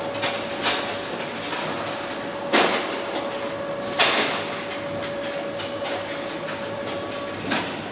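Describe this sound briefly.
Kardex Industriever Sys 501 paternoster rotary shelving unit running, its drive giving a steady hum as the shelf carriers circulate.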